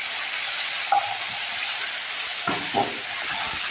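Potatoes, onions, tomatoes and green chillies sizzling steadily in oil in a metal pan, while a metal spatula stirring them scrapes and knocks against the pan, most clearly about three seconds in.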